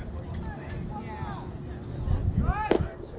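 Spectators talking and calling out around a baseball diamond. About two and a half seconds in comes a single sharp crack of a bat hitting the ball, with a loud shout over it as the ball is put in play.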